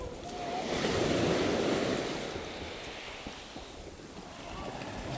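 Black Sea surf washing onto a fine-pebble beach: one wave swells to its loudest about one and a half seconds in and then ebbs away, with some wind on the microphone.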